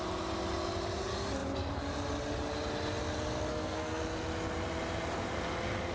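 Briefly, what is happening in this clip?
Car engine accelerating hard at highway speed, heard from inside a following car.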